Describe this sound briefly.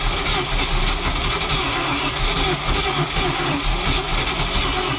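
Boat engine with a four-barrel carburettor running steadily with its air cleaner off.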